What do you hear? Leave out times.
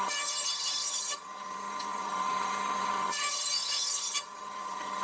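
Electric surface planer running, with three loud bursts of cutting as an old pallet board is fed across the cutterhead.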